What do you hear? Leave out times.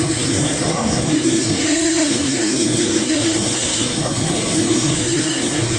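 Steady jet noise of airliners on the apron and taxiway, with a constant droning hum and wind on the microphone.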